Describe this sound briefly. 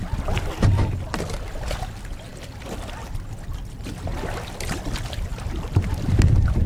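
Kayak paddle strokes.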